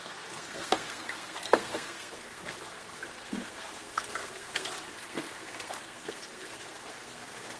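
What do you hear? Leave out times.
Water running steadily from taps into basins at a kitchen sink, with scattered light clicks and knocks from handling things at the counter.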